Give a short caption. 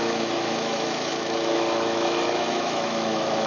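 Walk-behind rotary lawn mower with a Briggs & Stratton engine, running steadily while mowing, its pitch wavering slightly.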